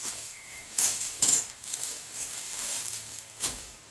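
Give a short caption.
Plastic courier mailer bag rustling and crinkling as it is handled and torn open, and a plastic-wrapped parcel is pulled out.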